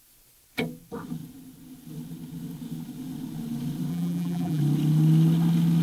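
Two sharp clicks, then a steady low machine hum that grows louder over several seconds.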